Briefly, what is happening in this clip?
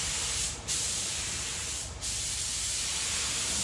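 Compressed-air gravity-feed paint spray gun spraying a coat of paint onto an engine block.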